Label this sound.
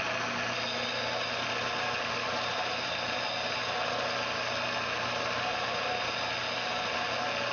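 disc sander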